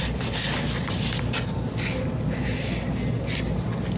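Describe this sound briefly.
Paper and card being handled: rustling and sliding in short bursts as tags and a card are pulled from the pockets of a handmade paper journal.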